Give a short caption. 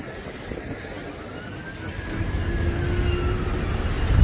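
City street traffic.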